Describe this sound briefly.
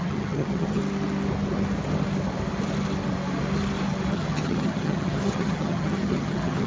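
Ditch Witch mini skid steer's engine running steadily at high throttle, holding one even pitch, while its hydraulic stump grinder attachment cuts into a tree stump.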